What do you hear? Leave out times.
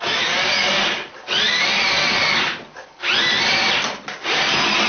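A toy RC excavator's small electric gear motors whirr in short runs with brief stops between them as it drives, swings round and moves its arm on test after repair.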